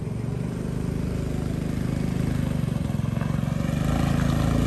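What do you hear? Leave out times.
Small single-cylinder engine of an off-road go-kart buggy running and growing louder as the buggy approaches.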